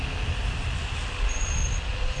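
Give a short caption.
Airbus A320neo's CFM LEAP-1A turbofans whining steadily at low thrust as the jet rolls along the runway, over a low rumble.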